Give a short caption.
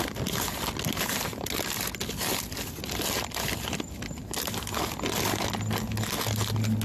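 Plastic salad-kit bag crinkling and crackling as the salad inside is stirred with a fork, with many sharp crackles and brief pauses.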